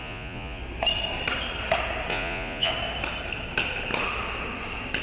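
Pickleball paddles hitting a plastic pickleball in a fast volley exchange at the net: a string of sharp pops, each with a short high ring, about two a second starting about a second in, echoing in an indoor hall.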